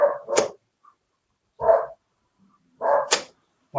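A dog barking three times in short single barks, with two sharp clicks as darts strike the dartboard.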